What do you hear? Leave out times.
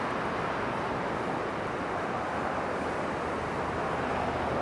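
Steady rushing of water going over Willamette Falls, with a faint low hum underneath.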